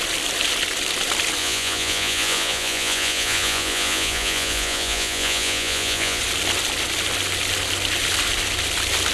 kautenbach, fountain
A small fountain placed in the village center nearby a playground and a public parking place.
Kautenbach, Brunnen
Ein kleiner Brunnen in der Dorfmitte neben einem Spielplatz und einem öffentlichem Parkplatz.
Project - Klangraum Our - topographic field recordings, sound objects and social ambiences